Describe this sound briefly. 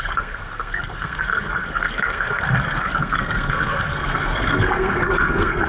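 Underwater sound picked up by a diver's camera: a steady muffled water hiss.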